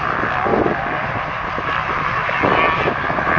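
Motocross motorcycle engines running during a race, a steady buzzing drone.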